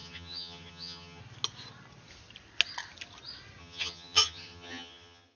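Metal spoons clinking against ceramic bowls and plates during a meal: a few scattered sharp clinks, the loudest about four seconds in.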